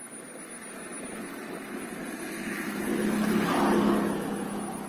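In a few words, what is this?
engine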